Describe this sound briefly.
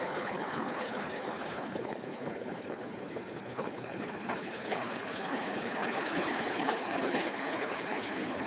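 Class 121 diesel railcar pulling out of a station and running along the line, its diesel engine and the wheels on the rails heard from a window.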